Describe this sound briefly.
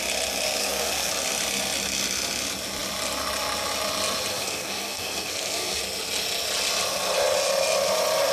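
Small electric drive of a 00-scale model Blackpool crossbench tram running along layout track: a steady mechanical whirr with light clicking and rattling from the gearing and wheels.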